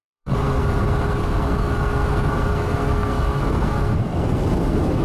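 Yamaha R1 inline-four sport bike riding at steady cruising speed, its engine note mixed with heavy wind rush on the helmet camera's microphone. It cuts in suddenly about half a second in, after silence.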